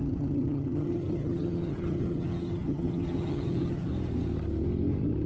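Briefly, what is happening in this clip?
Motorcycle engine running close by, its pitch wavering up and down as it revs. It starts suddenly and runs steadily.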